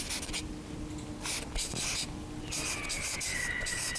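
Marker pen writing on flip-chart paper: faint short scratching strokes in a few bursts, one word being written.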